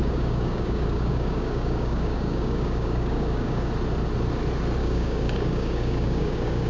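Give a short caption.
A 3.5-ton Rheem heat pump outdoor unit running steadily in heating mode, its compressor and fan giving a constant low hum.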